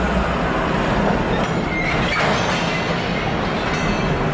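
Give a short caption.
N-scale model freight train running on its track: a steady motor hum and the rumble and clatter of the small wagon wheels on the rails.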